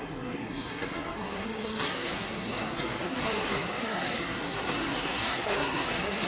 Trains Arriving and Departing (NYC Subway)
Trains arriving and departing. NYC Subway.
*If an MTA announcement is included in this recording, rights to use the announcement portion of this audio may need to be obtained from the MTA and clearance from the individual making the announcement.
nyc, station, subway, new-york, underground, field-recording, train, mta